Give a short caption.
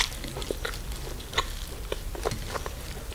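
Close-up wet chewing and mouth smacks of a soft, saffron-milk-soaked Indian sweet being eaten, with small clicks of a metal spoon in a foil tray.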